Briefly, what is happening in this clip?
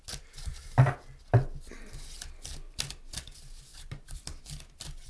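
A deck of Lenormand cards being shuffled overhand by hand.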